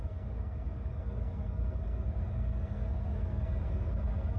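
Semi-truck's diesel engine and road noise heard from inside the cab while rolling slowly, a steady low drone with a faint constant hum over it.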